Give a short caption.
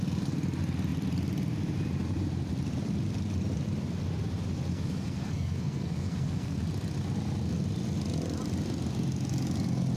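Dense crowd of motorcycles running and revving at low speed close by, a steady mass of small-engine noise.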